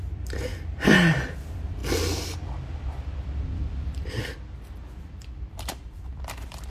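A woman's sniffs and breaths, with a voiced sigh that falls in pitch about half a second in and a louder sniff or breath a second later, among a few soft clicks and rustles.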